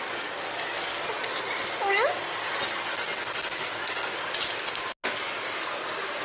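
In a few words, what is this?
cat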